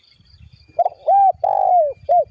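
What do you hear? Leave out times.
Spotted dove cooing its territorial call.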